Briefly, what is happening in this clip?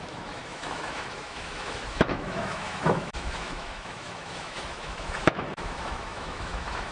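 Aerial firework shells bursting.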